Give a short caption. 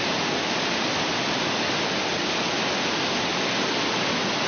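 Waterfall: a loud, steady rush of falling water with no breaks.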